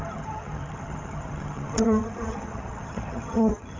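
A colony of honeybees on a top-bar hive comb, buzzing as a steady hum. Two louder buzzes swell up over it, about two seconds in and again near the end, the second the loudest, with a brief tap at the first.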